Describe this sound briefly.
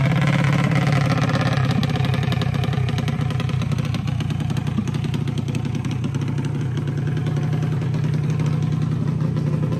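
Junior dragster's single-cylinder engine running at a steady idle.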